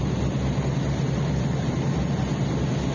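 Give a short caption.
Sea water rushing and churning alongside a moving RoRo ferry, over the drone of the ship's diesel engines.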